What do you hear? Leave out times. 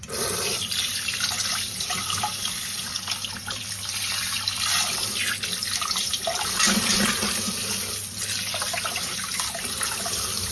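Scattered clicks and knocks.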